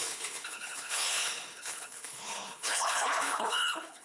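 People laughing hard in two loud, breathy bursts, about a second in and again about three seconds in.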